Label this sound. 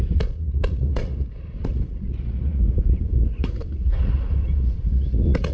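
shotgun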